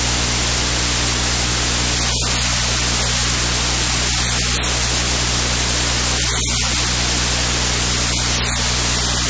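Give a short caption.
Steady static hiss over a low electrical hum, with no other sound: noise in the recording's audio chain rather than anything in the kitchen.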